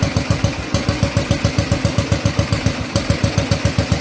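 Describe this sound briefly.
1953 Matchless G3LS's 350 cc single-cylinder four-stroke engine idling steadily with an even exhaust beat.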